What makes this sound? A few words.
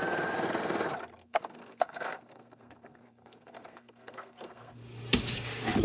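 sewing machine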